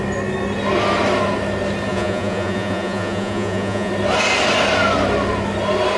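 Steady electrical hum of the high-voltage Lichtenberg wood-burning setup, with a loud hissing surge about four seconds in that fades over a second.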